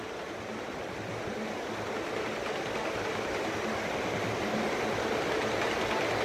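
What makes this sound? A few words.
sea noise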